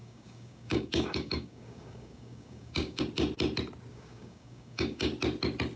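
Mallet tapping a small round beveler into leather: three quick runs of about five sharp strikes each, roughly two seconds apart, as the tool is walked along a tooled line.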